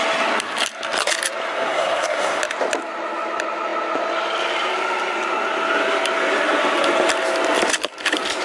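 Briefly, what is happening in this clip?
iClebo robot vacuum cleaner running.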